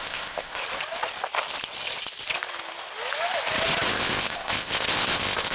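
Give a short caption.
A hand wiping liquid finish onto a small wooden block with a rag: a soft scuffing rub with scattered light clicks.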